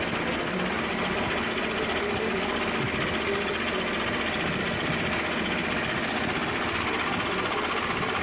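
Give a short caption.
Small tracked excavator's diesel engine running hard with a fast, steady clatter while its boom and hydraulics take the machine's weight, hoisting it onto a truck bed.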